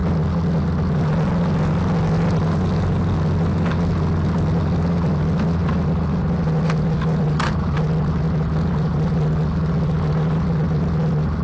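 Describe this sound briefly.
KTM 390 Adventure's single-cylinder engine running at a steady cruising pace, its note hardly changing.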